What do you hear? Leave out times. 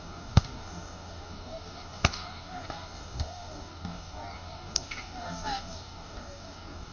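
A volleyball being struck by players' hands and forearms during a rally.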